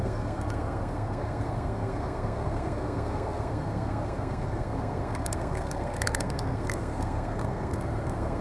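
A steady low engine rumble, like an idling vehicle, runs throughout. About five to six and a half seconds in come scattered crisp little clicks, which fit cats crunching dry kibble.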